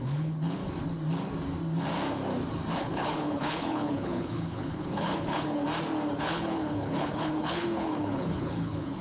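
Chevrolet C5 Corvette's 5.7-litre V8 running loud with the exhaust removed behind the catalytic converters, no mufflers. Its pitch climbs as it is revved at the start, then wavers with repeated throttle blips, with sharp cracks among them.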